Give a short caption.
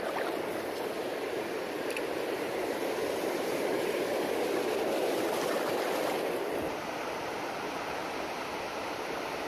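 Surf washing on a beach, heard as a steady hiss of waves and water in a few cut-together shots.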